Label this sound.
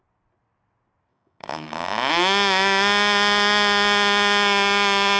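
model engine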